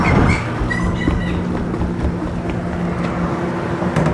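Steady low hum of a vehicle, with a few short high chirps in the first second and a half and a few sharp clicks near the end.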